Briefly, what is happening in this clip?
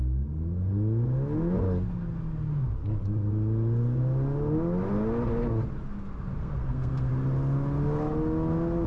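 Tuned Mk7 VW Golf GTI's turbocharged 2.0-litre four-cylinder, heard from inside the cabin under hard acceleration. It revs up again and again, its pitch dropping sharply at each upshift.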